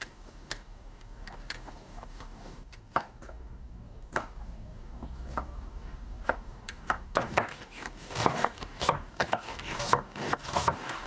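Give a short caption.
Kitchen knives cutting onions and beef on wooden cutting boards.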